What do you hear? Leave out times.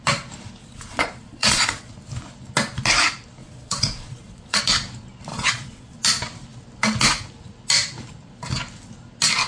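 Spice-coated raw mango chunks being tossed and mixed by hand in a pot.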